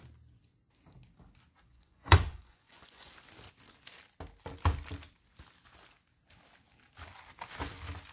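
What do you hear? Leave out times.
Plastic packaging bags crinkling and rustling as bagged hoses and a brass faucet adapter are handled and unwrapped, with a few sharp knocks.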